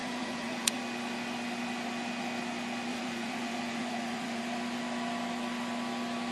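Direct-to-garment (DTG) printer running with a steady machine hum, a strong low tone over a fan-like hiss, and a single sharp click about half a second in.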